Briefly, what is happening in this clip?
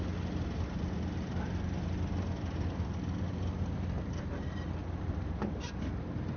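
Suzuki DT-40 three-cylinder two-stroke outboard running steadily at low cruising speed, a constant low hum under a broad hiss.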